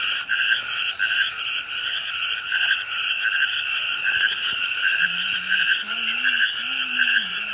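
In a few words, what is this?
frog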